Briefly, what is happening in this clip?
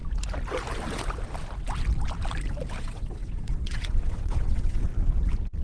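Canoe on choppy, wind-blown water: wind rumbling on the microphone and waves splashing against the hull.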